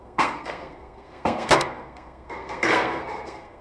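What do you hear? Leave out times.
Scattered sharp pops and knocks of game guns firing.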